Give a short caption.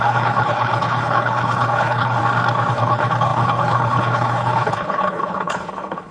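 Metal lathe running under power with a drill bit in the tailstock chuck cutting into a steel hydraulic cylinder rod: a steady hum with several steady tones.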